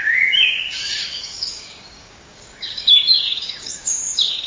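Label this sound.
bird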